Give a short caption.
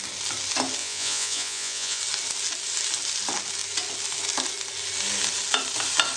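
Sliced onion and lentils sizzling in hot oil in a stainless-steel pan while a metal spatula stirs them, scraping and clinking against the pan.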